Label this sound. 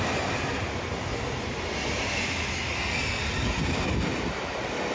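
train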